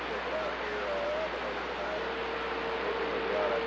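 CB radio receiving a weak long-distance skip signal: steady static hiss with a faint, garbled voice buried in it, and a steady whistle tone joining about halfway through.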